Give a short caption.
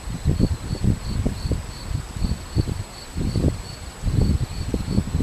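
Wind buffeting the microphone in irregular low gusts over the steady rush of a shallow, stony river.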